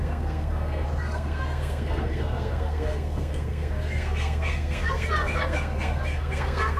Burniston, UK - Fur and Feather ... Burniston and District Show ...
Fur and Feather tent ... walking round ... lavalier mics clipped to baseball cap ... calls from caged birds ... people talking ...
29 August